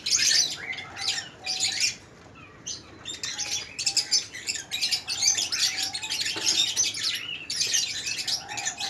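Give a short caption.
Many small cage birds chirping and squawking without pause in a busy aviary chorus, with short lower calls repeating underneath.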